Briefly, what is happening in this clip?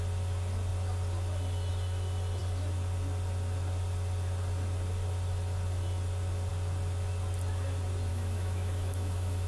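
Steady electrical mains hum, one low unchanging drone with faint higher overtones.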